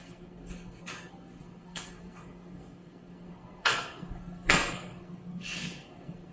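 Scattered light clicks, then two louder sharp knocks about a second apart midway, over a steady low hum; a few soft short hisses follow near the end.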